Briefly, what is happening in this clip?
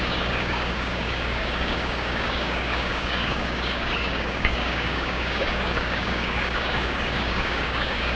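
Steady hiss with a low hum from an old 16mm film soundtrack.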